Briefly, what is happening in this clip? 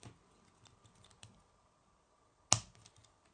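Plastic K'nex pieces clicking as they are handled and snapped together: scattered sharp clicks.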